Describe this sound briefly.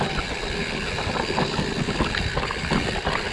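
Mountain bike riding a dirt singletrack: tyre noise on the dirt with frequent knocks and rattles from the bike over roots and bumps, rising and falling with the terrain.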